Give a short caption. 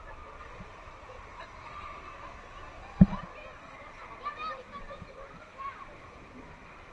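Water running and splashing at the bottom of a water slide.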